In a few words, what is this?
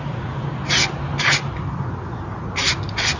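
spray paint can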